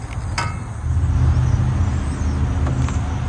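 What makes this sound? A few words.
vehicle engine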